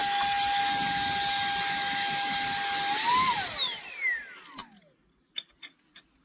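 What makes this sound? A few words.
vacuum cleaner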